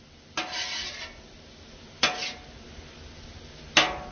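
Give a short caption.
Meat sizzling on a Blackstone flat-top griddle.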